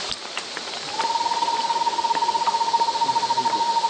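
A single sharp click, then about a second in a steady, rapidly pulsing trill at one pitch begins and holds on. A constant high hiss of forest background runs underneath.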